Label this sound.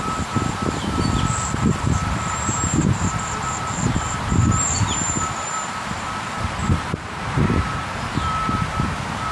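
wind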